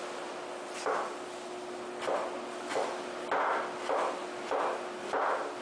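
Kitchen knife chopping onion on a wooden cutting board: about eight chops, a couple spaced out at first, then one roughly every half second or so from the middle on. A faint steady hum runs underneath.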